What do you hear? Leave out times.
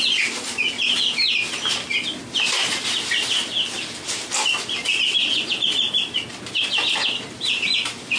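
A brood of three-week-old chicks cheeping all the time, many short high peeps overlapping one another. Among them are frequent short scratchy rustles of the wood-shavings bedding as the chicks dig and kick through it.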